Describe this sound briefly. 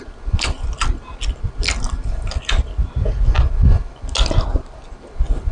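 Close-miked chewing of mouthfuls of spicy pork sisig and crispy fried pork, wet smacking broken by many sharp crunching clicks at irregular intervals.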